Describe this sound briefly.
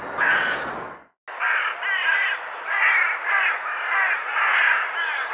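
Crows cawing.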